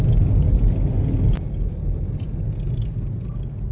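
Car moving along a road, heard as a steady low rumble of road and wind noise, with a single sharp click about one and a half seconds in.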